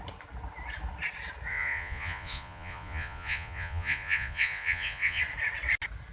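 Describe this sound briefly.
Crows cawing over and over in quick succession, with a thin, steady high whine behind them.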